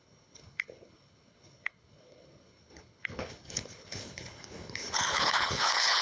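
A phone handled close to its own microphone: a few sharp single taps, then loud crackly rustling from about five seconds in.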